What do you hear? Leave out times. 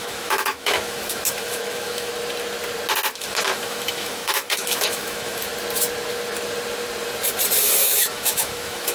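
Metal worm-drive hose clamps being handled on a wooden board.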